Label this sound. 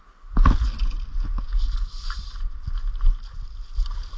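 wind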